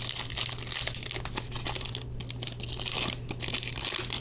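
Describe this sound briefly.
Foil booster-pack wrapper being torn open and crinkled by hand.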